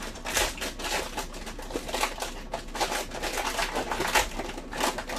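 Silver foil wrapper of a trading-card pack crinkling and tearing as it is twisted and pulled open by hand, a continuous irregular crackle.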